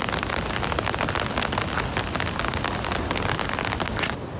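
Rain drumming on a clear plastic umbrella overhead: a dense run of quick, sharp taps that cuts off suddenly near the end.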